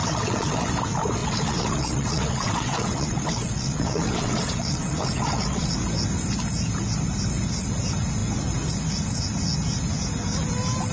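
Water splashing and sloshing as someone wades through shallow marsh water, over a steady low background noise. Insects chirp in a regular pulse high above.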